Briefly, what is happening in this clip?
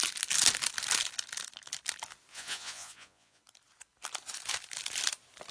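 Clear plastic shrink-wrap on a 12x12 scrapbook paper pad crinkling as it is torn open and peeled off.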